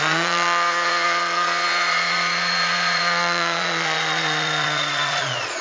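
Einhell TE-OS 2520 E electric orbital sander switched on and running free in the air: the motor spins up within half a second, then runs with a steady, really loud whine. Near the end its pitch falls as it winds down.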